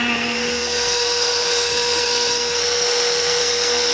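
Ninja Auto-iQ 1100-watt blender motor running on a countdown preset, blending a batter of eggs and cream cheese. Its note shifts higher about a second in as the program changes speed.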